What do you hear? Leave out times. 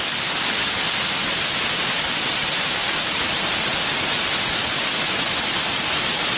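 Waterfall rushing: a steady, unbroken hiss of falling water splashing down a rock face.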